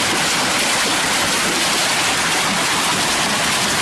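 Heavy hail pelting down: a loud, steady, dense hiss with no let-up.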